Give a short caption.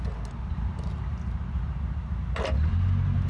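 Sharp metal clicks and knocks of a screwdriver working the shift rails of a Belarus tractor's gearbox into neutral.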